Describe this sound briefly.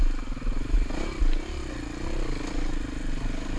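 Enduro dirt bike engine revving and pulling as the bike rides a rough forest trail, its pitch rising and falling with the throttle.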